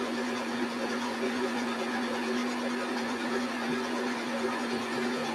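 Electric stand mixer running steadily at one speed with its whisk attachment, whipping egg whites: an even motor hum with the whir of the beating.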